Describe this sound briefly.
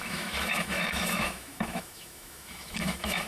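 Paint roller being rolled back and forth in a paint tray to load it with paint.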